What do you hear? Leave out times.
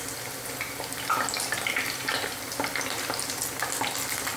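Cowpea (karamani) vadais deep-frying in hot oil in a kadai: a steady sizzle full of small crackles, as a steel slotted spoon stirs and turns the fritters over.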